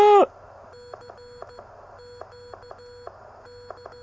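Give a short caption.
Receiver hiss from a pocket uSDX-clone HF transceiver, broken up by its CW sidetone, a low steady tone keyed on and off in uneven dits and dahs as a button is tapped to send Morse, with a small click at each change.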